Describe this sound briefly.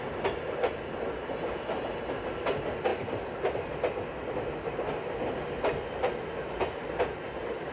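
Old-style steam-hauled passenger coaches rolling past, their wheels clacking over the rail joints again and again.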